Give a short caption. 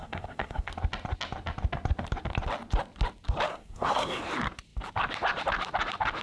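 Thick chocolate cheesecake batter being scraped through a fine metal-mesh sieve: a dense run of raspy scrapes and quick clicks.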